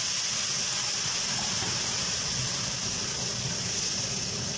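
Sugar syrup sizzling and hissing as it hits a hot pan of ghee-roasted vermicelli. The steady hiss slowly fades as the liquid settles.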